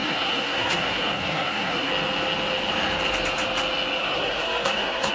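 Steady mechanical hum inside an Orona machine-room-less traction elevator car, with a few faint ticks, mostly in the second half.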